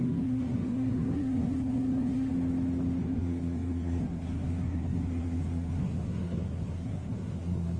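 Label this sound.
boat engine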